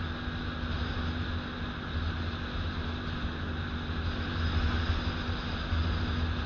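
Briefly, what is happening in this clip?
ATV engine running steadily under way, a constant low drone with no change in pace.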